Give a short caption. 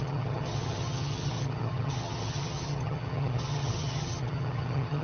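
Master airbrush spraying paint in many short hissing bursts, trigger pulled and released again and again, over a steady low motor hum.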